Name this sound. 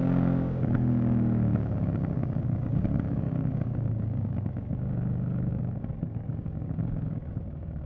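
motorcycle engine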